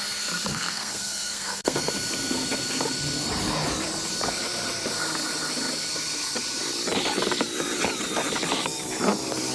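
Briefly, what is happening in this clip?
Steady high-pitched hiss from a pressurised cleaning tool, with a faint steady whine running under it.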